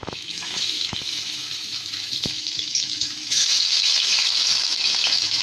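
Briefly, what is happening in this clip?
Hot oil in a karahi sizzling as patties of soaked bread, noodles and cornflour are dropped in by hand.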